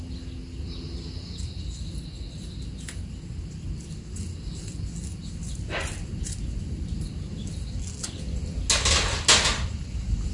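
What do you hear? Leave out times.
Wind rumbling on the microphone.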